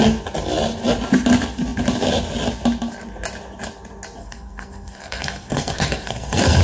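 Corrugated plastic pop tubes being bent and their ends pushed together into rings, the ribbed plastic crackling and clicking irregularly, loudest about six and a half seconds in.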